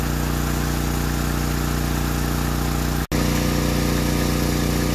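Generac MegaForce 6500 portable generator's engine running steadily under a heavy 5,000-watt load, holding about 59 hertz. The sound breaks off for an instant about three seconds in.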